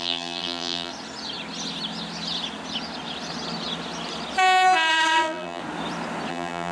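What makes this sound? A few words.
train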